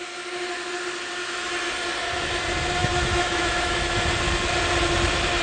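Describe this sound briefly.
Four large axial fans running with a steady hum and blade tones.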